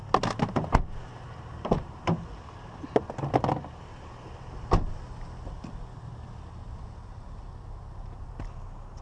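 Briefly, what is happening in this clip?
Irregular clunks, knocks and rattles from a pickup truck's door and bed, and the scrap in it, being handled.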